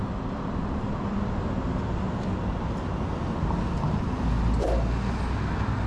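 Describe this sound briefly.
City street traffic: a steady rumble of cars passing.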